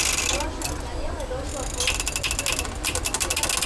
sea room, Novigrad, Croatia - moody tales
built in closet, open windows